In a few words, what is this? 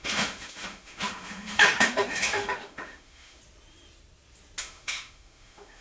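wrench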